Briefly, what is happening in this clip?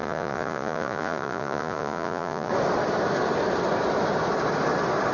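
Steady hubbub of a crowded exhibition hall: many voices and movements blending into one continuous din.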